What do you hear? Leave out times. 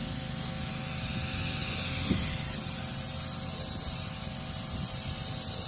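Pressure washer running steadily, its pump humming under the hiss of the water jet spraying onto a car's side panels, the hiss wavering as the wand sweeps back and forth.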